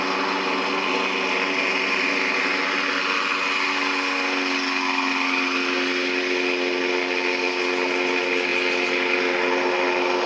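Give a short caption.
A home-built propeller aircart's engine and propeller running steadily, heard through a small playback speaker with no deep bass.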